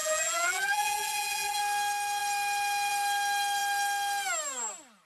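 MultiStar V-Spec 2205 2350 kV brushless racing-drone motor spinning a 5x5 propeller, a loud whine rising in pitch as it throttles up, held steady for about three and a half seconds, then falling as it spools down and stopping about four and a half seconds in.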